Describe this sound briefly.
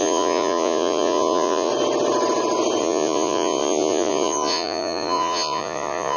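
Electric drive motor and gearbox of a remote-control model truck whining.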